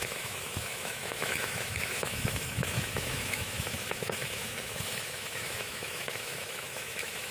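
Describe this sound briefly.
Chicken drumsticks sizzling as they fry in butter in a cast-iron kazan, a steady hiss dotted with scattered sharp pops and spits as the pieces are turned.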